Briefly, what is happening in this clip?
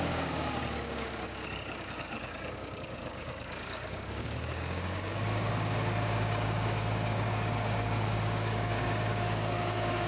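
Sonalika DI-50 RX tractor's diesel engine revving up and down under the load of a full trolley.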